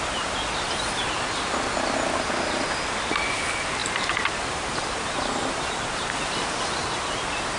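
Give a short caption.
Rural outdoor ambience.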